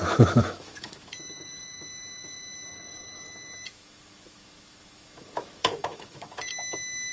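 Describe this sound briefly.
UNI-T UT61E multimeter's buzzer beeping in diode-test mode as the probes sit across a power-supply rectifier diode while the capacitors charge.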